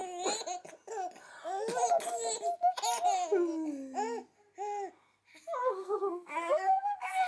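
A baby laughing hard in long runs of high giggles, breaking off briefly about halfway through.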